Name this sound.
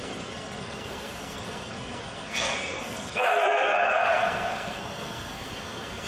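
breathing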